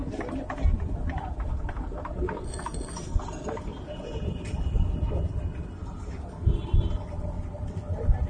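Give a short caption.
Street food stall ambience.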